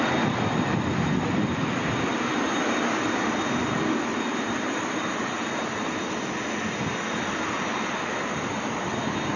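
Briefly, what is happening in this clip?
Jet engines of an Airbus A330-202 running at low taxi thrust.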